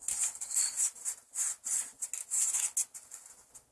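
Foil trading-card booster pack being torn open and the cards slid out: a run of faint crinkles and rustles.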